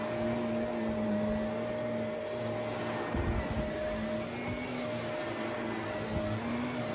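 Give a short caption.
Shark vacuum cleaner running while it is pushed over carpet: a steady motor hum whose pitch wavers slightly.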